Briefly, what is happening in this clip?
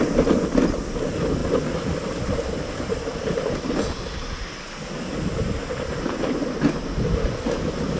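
Motorcycle running along a rough dirt track, its steady engine noise mixed with frequent rattles and knocks from the bumpy ground.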